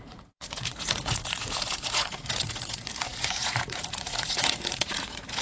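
Foil wrapper of a Topps baseball jumbo pack crinkling and crackling as it is handled and torn open by hand, starting just under half a second in.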